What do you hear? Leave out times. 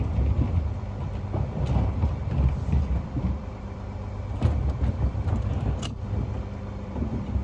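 Mack MR garbage truck idling steadily while plastic trash carts are tipped into the rear hopper of its Heil Formula 4000 packer.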